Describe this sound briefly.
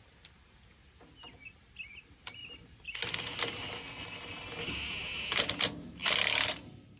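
Cordless impact wrench driving a lug nut onto a trailer wheel with a new tire.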